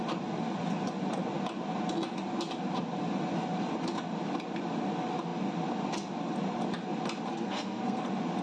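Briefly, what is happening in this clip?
Steady mechanical drone of ventilation machinery, with scattered light metallic clicks and taps from an adjustable wrench working the nuts of a cart's caster wheels.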